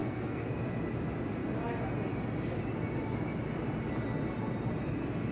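Steady low rumble of indoor-arena background noise with faint voices murmuring under it, in a large metal-walled building.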